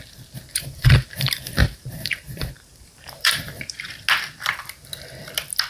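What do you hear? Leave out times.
Person biting and chewing semi-melted ice with a medium-soft crunch.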